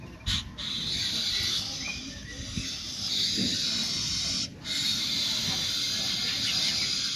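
A steady hiss, cut off briefly two or three times, over a faint low rumble.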